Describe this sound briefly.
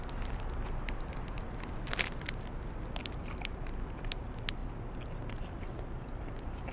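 Close-up biting and chewing of nori-wrapped onigiri rice balls.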